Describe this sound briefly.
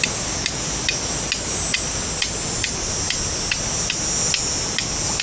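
Steel striker hitting a flint again and again.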